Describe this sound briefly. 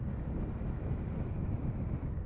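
Wind rushing over the microphone of a riding motorcycle, with the bike's engine running underneath at a steady cruising speed.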